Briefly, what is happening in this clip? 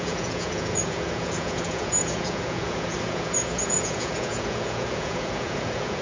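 Hummingbirds chattering around feeders: short, high, squeaky chips, scattered in several clusters over a steady background hiss.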